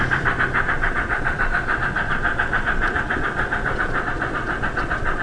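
N gauge model train running along the track, heard through a small train-mounted camera: a steady mechanical whir with a fast, even chatter.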